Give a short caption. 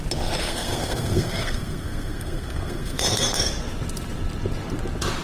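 A pot of meat at the boil bubbling with a steady low hiss while foam is skimmed off with a metal mesh strainer. The strainer clinks against the dishes now and then.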